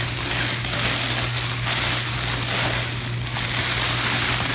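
Shiny Christmas wrapping paper crinkling and rustling as a present is pulled open by hand, in uneven surges, over a steady low hum.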